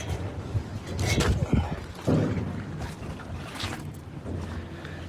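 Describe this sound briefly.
A handheld phone bumped and rubbed as someone climbs down off a hatchery truck: several short knocks and rustles over a low steady hum.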